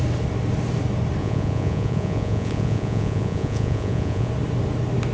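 Steady low hum with an even hiss over it: background room noise, broken only by two faint clicks, about two and a half seconds in and near the end.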